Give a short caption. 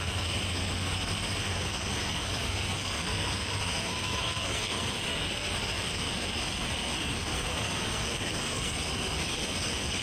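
Night chorus of crickets and other insects: several steady, high-pitched trills, one of them pulsing evenly.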